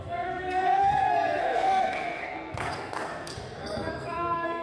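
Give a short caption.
Volleyball being hit and bouncing on a hardwood gym court during a rally, sharp slaps and thuds echoing in the large hall, with players' shouted calls and a few short high shoe squeaks on the floor.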